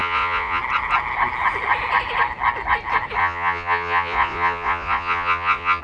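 A chorus of male tree frogs calling, with several frogs overlapping in quick pulsed calls repeated several times a second.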